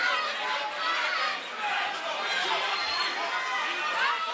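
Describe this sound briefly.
Crowd of fight spectators calling out and shouting encouragement, many voices overlapping at once with no single voice standing out.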